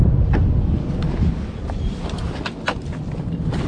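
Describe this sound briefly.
A backpack and a fishing rod being handled at an open car door.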